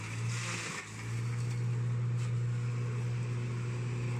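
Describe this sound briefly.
Electric belt-driven chaff cutter and fodder grinder running with a steady hum, with crackling shredding bursts as dry stalks and leaves are fed in; the hum sags briefly under load.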